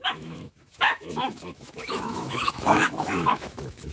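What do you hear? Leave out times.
West Siberian Laika puppies barking in quick, irregular bursts while wrestling, worked up in hunting excitement.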